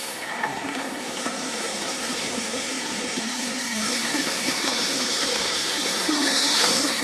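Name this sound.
toilet cistern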